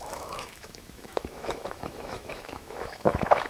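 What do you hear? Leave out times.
Close-miked eating sounds.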